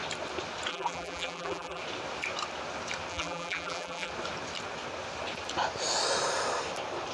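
Close mouth sounds of someone eating: scattered soft wet clicks and smacks from chewing, then a long noisy drawn breath lasting about a second, about six seconds in, at the heat of the chillies.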